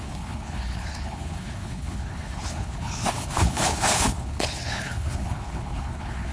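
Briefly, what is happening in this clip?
Creek water sloshing and splashing as hands reach into it and pull at something stuck in the mud.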